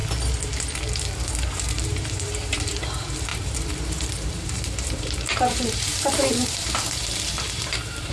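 Sliced onions sizzling in butter in a clay pot, with a steel spoon clicking and scraping against the pot as they are stirred.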